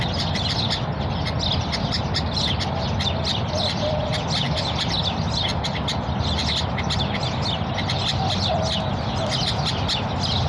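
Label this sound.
birds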